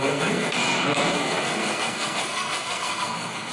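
Hand file being pushed across a metal workpiece clamped in a bench vise, a rough scraping rasp, with two sharp strokes standing out about half a second in.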